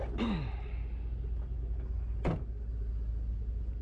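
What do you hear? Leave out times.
Pickup truck running with a steady low drone, with a few sharp knocks and clunks.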